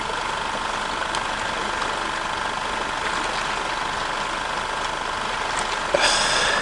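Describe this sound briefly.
A steady mechanical hum, like a motor running.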